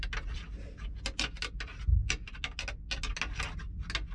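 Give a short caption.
Deer antlers being rattled together by hand: irregular bursts of sharp clacks and grinding scrapes, the rattling call hunters use to imitate bucks sparring and draw a buck in.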